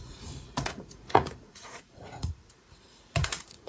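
Plastic scoring stylus drawn along the grooves of a scoring board, pressing score lines into cardstock: a few faint, short scraping strokes about a second apart.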